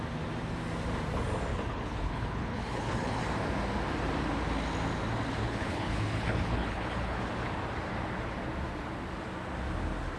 Hügelstraße, Dornbusch, Frankfurt am Main, Deutschland - Hügelstraße 115, Frankfurt/Main - traffic at night
Hügelstraße 115, Frankfurt/Main - traffic at night. Recorded from window. [I used the Hi-MD-recorder Sony MZ-NH900 with external microphone Beyerdynamic MCE 82]